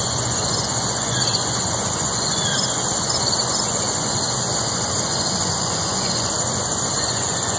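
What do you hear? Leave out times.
Insects, crickets among them, trilling steadily at a high pitch.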